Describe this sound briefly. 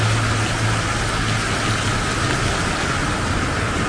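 Water from an upward-flowing waterfall fountain rushing and splashing steadily, over a steady low hum.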